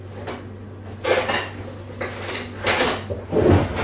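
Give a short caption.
Kitchen clatter from things being handled out of view: a run of irregular knocks and bumps.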